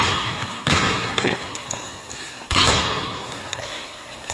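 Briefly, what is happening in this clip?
Basketball dribbled on a hardwood gym floor: sharp bounces at an uneven pace, some in quick pairs and clusters, each echoing briefly in the hall. Two brief high squeaks cut in among them.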